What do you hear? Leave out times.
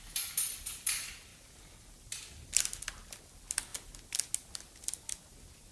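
Irregular light clicks and short crinkling rustles, about a dozen scattered through.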